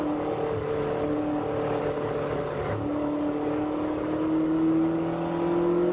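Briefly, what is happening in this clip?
Classic Ferrari V8 engine heard from inside the car while racing in third gear.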